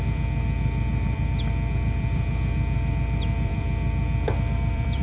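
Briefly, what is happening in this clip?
Egg incubator running with a steady hum made of several fixed tones.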